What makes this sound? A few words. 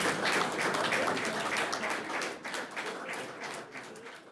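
audience applause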